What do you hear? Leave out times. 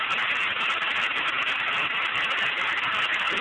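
Hair dryer blowing steadily.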